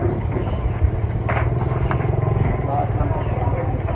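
A small engine running steadily, a low rapidly pulsing drone, with faint voices over it.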